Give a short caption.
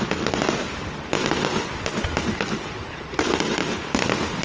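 Aerial fireworks display: a dense run of rapid pops and crackling bursts.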